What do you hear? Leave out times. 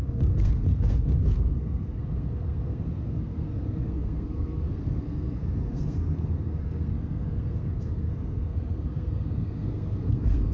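Car driving on a city road, heard from inside the cabin: steady low road and engine rumble.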